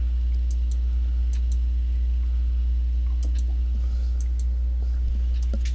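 Irregular light clicks of a computer's keys or mouse button, often in pairs, as a sky chart on screen is stepped forward a day at a time. A steady low electrical hum runs underneath.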